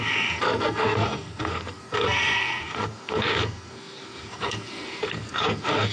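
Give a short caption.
Hand tap being turned through a drilled hole in a cast-iron Ford FE engine block, cutting threads with irregular scraping, creaking and sharp clicks, backed off now and then so the tap doesn't bind.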